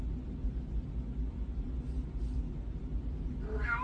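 Steady low rumble and hum of background noise. Near the end comes a short wavering pitched sound of about half a second.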